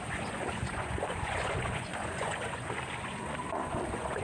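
Someone wading through shallow, muddy water: quiet sloshing with small, irregular splashes.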